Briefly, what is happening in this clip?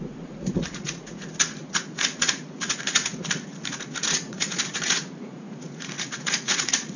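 Thunderclap v3 M 3x3 speedcube being turned at speed.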